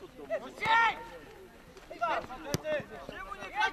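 Men shouting across an outdoor football pitch, with a loud cry of "Nie!" about half a second in and more calls later. A single sharp knock sounds just before two and a half seconds in.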